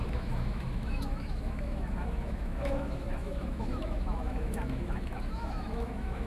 100台灣台北市中正區東門里 - Hot noon
Visitors taking a break chat, Sony PCM D50 + Soundman OKM II
Zhongzheng District, Taipei City, Taiwan, 18 August 2013